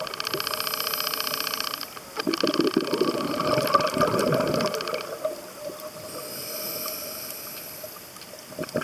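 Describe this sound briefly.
A scuba diver breathing through a regulator, heard underwater.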